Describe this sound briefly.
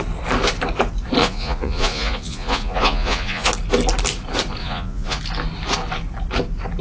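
Close-miked chewing of green grapes, picked off the stem and eaten with cured ham: wet, juicy crunches with many crackles and clicks.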